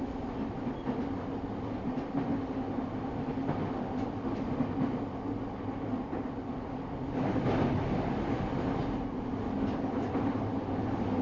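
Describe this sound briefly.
Running sound inside a JR East E217 series motor car (Mitsubishi GTO-VVVF inverter, MT73 traction motors) travelling at line speed. A steady motor and gear hum sits over wheel-on-rail rumble, with scattered clicks from rail joints.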